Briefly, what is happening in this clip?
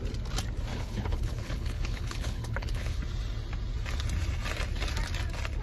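Paper-and-plastic medical packaging crinkling and crackling in hand, a self-seal sterilization pouch and an instant cold compress packet.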